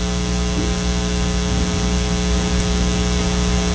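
Steady electrical mains hum: a low buzz with many evenly spaced overtones, unchanging throughout.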